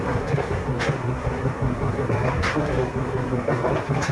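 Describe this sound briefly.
Ryutetsu 5000-series electric train running, heard from inside the car: a steady rumble and hum with wheels clicking over rail joints.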